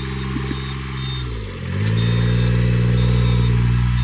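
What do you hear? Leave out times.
Engine of a Kubota riding rice transplanter running steadily.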